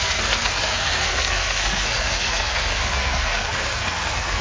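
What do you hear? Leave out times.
Small stream of water running steadily, a continuous rush and trickle.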